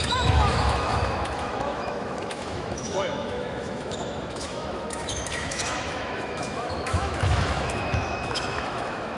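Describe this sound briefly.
Fencers' footwork thudding and stamping on the sports-hall floor, with sharp clicks of blades meeting, in a large hall. The heaviest thuds come in two spells.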